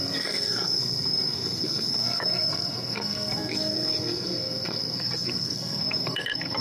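A steady, high-pitched insect chorus, with light taps and a short cluster of sharper clicks about six seconds in.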